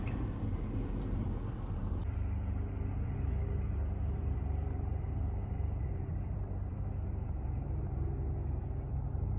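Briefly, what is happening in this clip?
Steady low rumble of a jet airliner flying high overhead.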